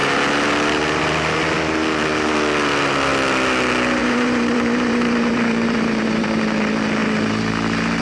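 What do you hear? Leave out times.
Ducati sport bike's twin-cylinder engine under hard riding.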